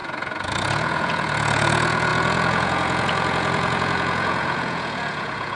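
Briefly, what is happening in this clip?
Sonalika DI 47 RX tractor's diesel engine running steadily.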